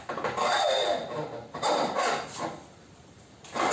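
Motorcycle front fork leg being slid up into the triple clamps: metal scraping and sliding, then a pair of sharp knocks about two seconds in and another knock near the end as the tube is seated.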